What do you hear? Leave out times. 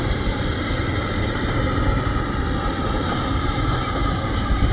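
Steam locomotive hauling a train.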